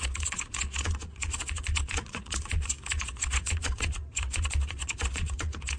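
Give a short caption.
Computer keyboard typing.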